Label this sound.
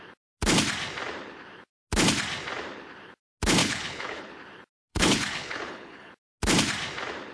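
sound effect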